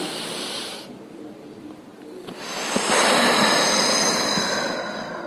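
A woman breathing during a seated forward stretch: a short breath in through the nose, then a longer, louder breath out through the mouth as she leans forward.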